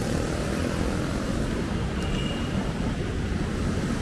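Steady low rumble of road traffic with vehicle engines running.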